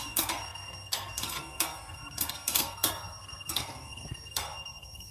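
Satellite signal meter giving a steady high beep tone while the dish is being aimed, with about a dozen irregular sharp clicks and knocks from hands working the dish mount.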